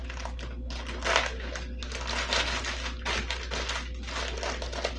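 Plastic zip-top freezer bag crinkling and rustling in irregular bursts as it is pressed flat on the counter and its seal is pressed shut.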